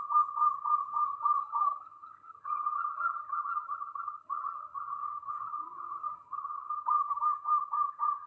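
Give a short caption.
Zebra dove (perkutut) cooing.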